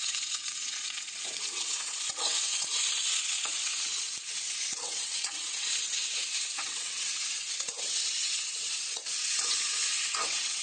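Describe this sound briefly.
Cauliflower and potato pieces sizzling in hot oil in a metal kadhai, with a steady hiss throughout.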